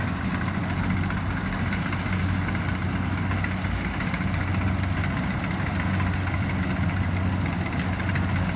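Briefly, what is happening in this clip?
Kubota DC70 combine harvester working through standing rice: its diesel engine runs at a steady, even hum with the cutting and threshing gear turning over.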